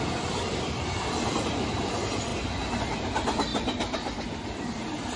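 Double-stack intermodal well cars rolling past on steel wheels: a steady loud rumble with clickety-clack over the rail joints, and a short cluster of sharp clicks about three seconds in.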